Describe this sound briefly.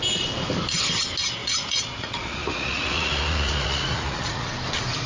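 Butcher's knife and cleaver cutting and chopping goat meat on a wooden chopping block.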